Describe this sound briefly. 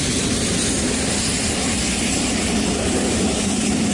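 LMS Jubilee class steam locomotive and its train of coaches passing through at speed.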